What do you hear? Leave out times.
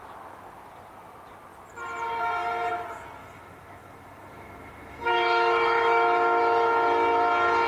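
Multi-chime air horn of an approaching Norfolk Southern GE Dash 9-40CW freight locomotive.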